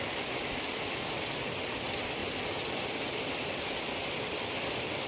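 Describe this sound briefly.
Heavy rain falling steadily on leafy trees: a dense, even hiss of countless drops.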